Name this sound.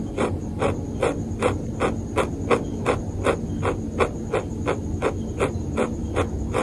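ballpoint pen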